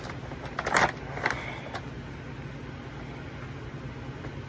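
Paper shopping bag rustling and packaging crinkling as items are pulled out of it, with a few short crackles about a second in, over a steady low hum.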